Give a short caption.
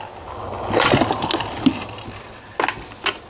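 Irregular small clicks, taps and knocks from hands handling small plastic miniature kitchenware.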